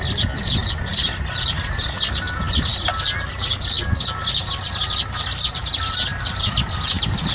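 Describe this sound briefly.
A colony of baya weavers chattering and chirping without pause: dense, rapid high-pitched calls from many birds at once.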